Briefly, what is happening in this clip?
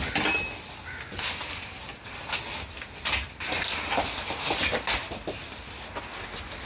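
Heavy steel press plates and the steel frame of a hydraulic shop press clanking and knocking irregularly as they are handled and set in place, with a few longer scrapes of metal sliding.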